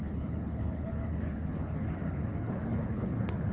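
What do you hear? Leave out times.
Train approaching: a steady low rumble that grows slowly louder.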